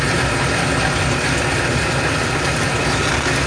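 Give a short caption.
Steady low background rumble of an unseen machine or engine, with no clear events.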